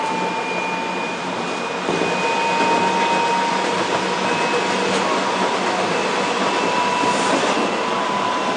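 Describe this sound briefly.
Subway train running, heard from inside the car: a steady rumble and rush from the wheels on the track.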